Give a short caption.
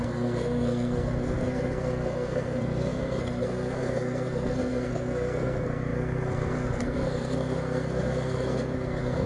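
Briggs & Stratton single-cylinder engine on a Viking rotary mulching lawnmower running steadily while the mower is pushed across the lawn, its blade cutting grass.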